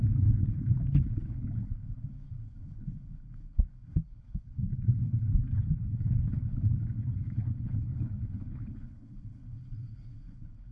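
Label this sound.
underwater water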